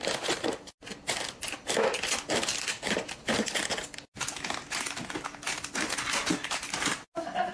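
Plastic-wrapped chocolate bars crinkling and tapping in quick, irregular handling as they are stacked one after another into a refrigerator door shelf.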